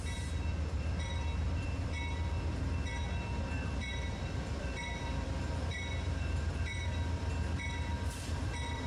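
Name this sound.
passenger train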